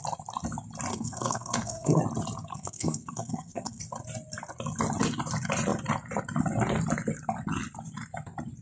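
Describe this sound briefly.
Thick tomato-chili sauce simmering in a pot, with irregular soft pops and plops of bubbles breaking at its surface.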